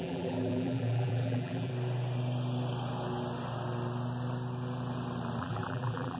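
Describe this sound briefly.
Scag Tiger Cat II zero-turn mower's engine running steadily.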